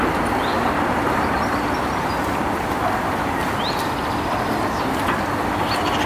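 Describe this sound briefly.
Outdoor ambience: a steady hiss of background noise with a few short, high bird chirps scattered through it.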